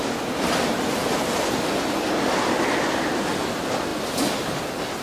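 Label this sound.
sound effect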